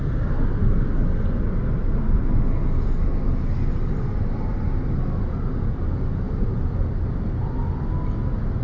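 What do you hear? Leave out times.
Steady low rumble of a large car ferry under way as it pulls away from the pier, heard from its open upper deck.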